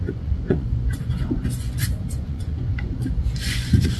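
Fingers pressing and rubbing on a plastic Raspberry Pi case while sticking adhesive feet onto its underside: a few light clicks and scrapes, then a longer scraping rub ending in a small knock near the end.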